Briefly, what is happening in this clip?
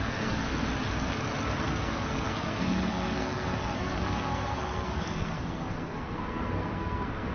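Beef and green beans in oyster sauce sizzling in a pan: a steady hiss.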